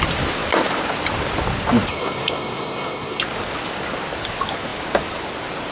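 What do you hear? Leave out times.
Scattered small clicks and taps of cooked snail shells being handled and picked at with toothpicks while eating.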